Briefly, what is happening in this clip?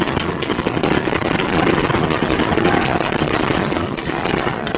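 Fireworks and pyrotechnics crackling and banging in rapid, dense succession.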